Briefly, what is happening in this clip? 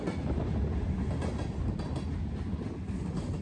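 BNSF freight train rolling past, a steady low rumble of wheels on rail with clickety-clack over the rail joints.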